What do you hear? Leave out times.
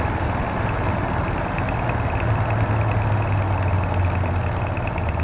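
Triumph Bonneville parallel-twin motorcycle engine on the move.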